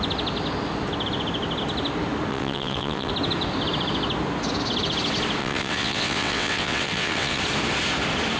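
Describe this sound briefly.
A small bird chirping in short, repeated trills over a steady background hum.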